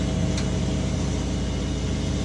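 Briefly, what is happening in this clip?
Manitex 50128 boom truck's diesel engine running steadily, heard from inside the crane cab as the crane swings a load.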